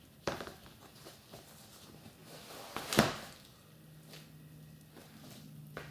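Yeezy Boost 350 V2 Compact knit sneakers being pulled on and set down on a laminate floor: a few short knocks and scuffs, a sharp one about half a second in, the loudest a little past halfway, and a smaller one near the end.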